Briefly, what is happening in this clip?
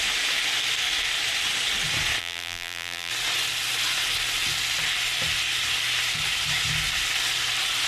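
Shredded bear meat and cranberries sizzling in a cast-iron skillet while a wooden spoon stirs and scrapes them, with scattered knocks of the spoon against the pan.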